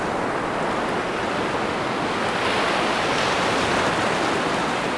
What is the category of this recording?
Soundscapes > Nature